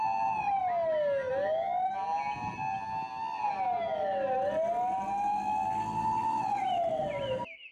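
Siren of a Japanese fire-department ambulance on the road: a wailing tone rising and falling about every two seconds, with a steady two-note hi-lo tone alternating underneath. It cuts off suddenly near the end.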